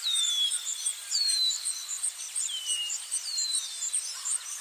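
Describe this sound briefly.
Forest ambience.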